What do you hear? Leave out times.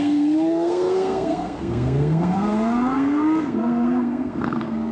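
McLaren twin-turbo V8 supercars accelerating hard past, one clip after another: the exhaust note climbs with the revs and drops back at each gear change, many times over.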